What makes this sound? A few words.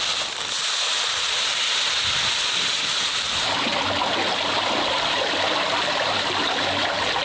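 water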